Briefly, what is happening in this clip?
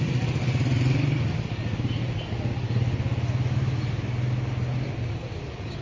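Street traffic.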